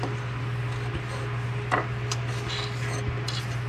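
A few light, scattered metal clicks and ticks as a small nut is fiddled onto the mounting bolt of a tractor brake safety switch, over a steady low hum.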